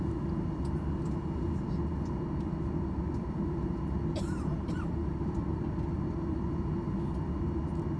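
Cabin noise of a Boeing 737-800 taxiing after landing: the steady low rumble of its CFM56 turbofan engines at taxi power, with a thin steady whine over it.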